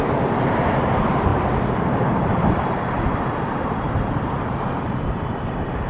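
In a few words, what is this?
jet aircraft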